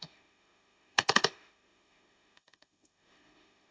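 Keystrokes on a computer keyboard: a single tap, then a quick run of about five keys about a second in, then a few faint scattered taps.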